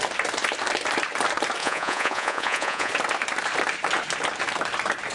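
Audience applauding: dense clapping from many hands that starts abruptly and dies away near the end.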